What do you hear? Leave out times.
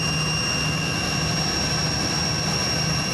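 Cabin noise of a Tupolev Tu-134B-3 in cruise flight: the steady rush of air and the drone of its two rear-mounted Soloviev D-30 turbofans, with two steady high-pitched whines above a low hum.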